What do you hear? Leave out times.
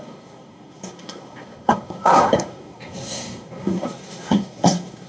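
A steel pot and raw cut potato sticks clattering and knocking.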